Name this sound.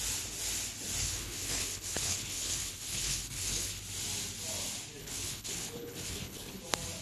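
paint roller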